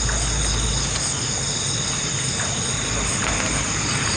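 Chorus of night insects: a steady high trilling at several pitches at once, with a single sharp click about three and a half seconds in.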